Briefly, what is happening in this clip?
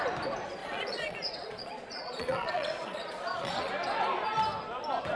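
Basketball dribbled and bouncing on a hardwood gym floor during play, with spectators and players talking and calling out, echoing in the gym.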